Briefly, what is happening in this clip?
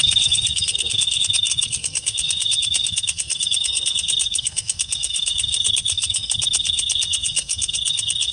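Katydid (walang kecek) singing.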